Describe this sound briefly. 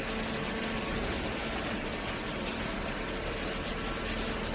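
Hydraulic cardboard baler running: a steady mechanical hum with two faint steady tones.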